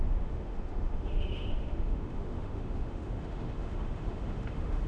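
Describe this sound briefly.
City ambience: a steady low rumble of traffic.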